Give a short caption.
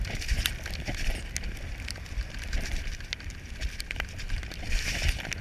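Specialized Demo 7 downhill mountain bike riding fast down a wet, muddy gravel trail: constant wind rumble on the microphone, tyre hiss, and frequent clicks and rattles from stones and the bike.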